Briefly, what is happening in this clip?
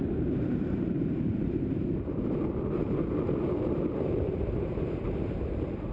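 Strong mountain wind buffeting the camera microphone, a steady low rumble.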